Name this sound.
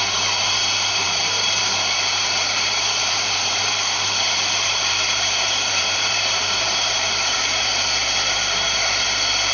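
coffee grinder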